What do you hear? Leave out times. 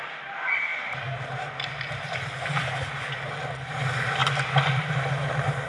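Ice hockey play heard on the ice.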